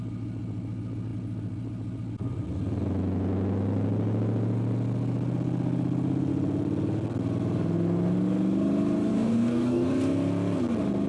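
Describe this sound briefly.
Cammed 5.3 L LS V8 in a Ford Ranger, heard from inside the cab through its side-exit exhaust.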